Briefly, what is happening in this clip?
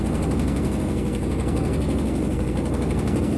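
Consul 16 kg top-load washing machine on its spin cycle, the loaded basket spinning at speed: a loud, steady low drone.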